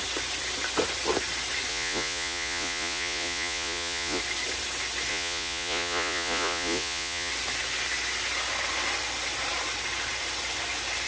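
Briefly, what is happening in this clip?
Pot of water boiling on a stovetop: a steady hiss.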